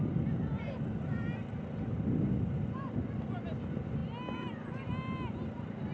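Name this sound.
wind noise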